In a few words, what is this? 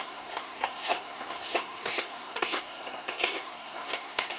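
plastic trim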